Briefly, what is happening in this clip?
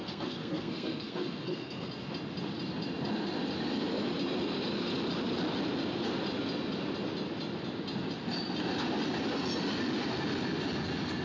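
Empty centerbeam flatcars and covered hoppers of a freight train rolling past with steady wheel clatter on the rails.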